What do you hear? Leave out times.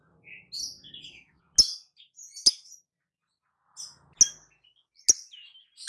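Lovebird giving its ngekek.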